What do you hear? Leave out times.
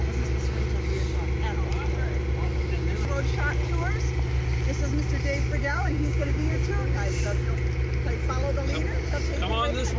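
A steady low engine drone with a fast even pulse, with people's voices talking indistinctly over it now and then.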